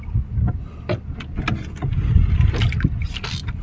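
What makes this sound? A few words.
boat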